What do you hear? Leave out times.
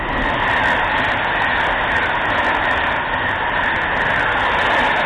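Virgin Trains express passenger train running through the station at speed without stopping.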